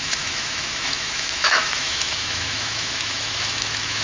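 Puffed pork back fat pieces deep-frying in hot oil in a wok: a steady sizzle with small crackles. A mesh strainer stirs through the pieces, with one louder scrape a little under two seconds in.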